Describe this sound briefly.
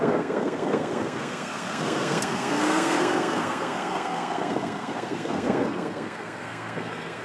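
Car engines running as vehicles move past, over a steady background din.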